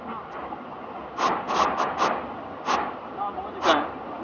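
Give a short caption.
Steady rushing of a muddy river flowing over and between rocks, with several short, sharp noises over it.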